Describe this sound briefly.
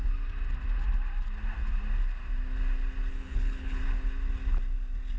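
Drift car's engine revving up and down while its tyres squeal.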